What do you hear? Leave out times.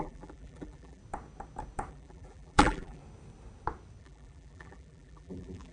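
Hex driver tightening small screws in a 3D printer's acrylic frame: irregular light clicks, taps and scrapes of the tool and the parts being handled, with a few sharper knocks.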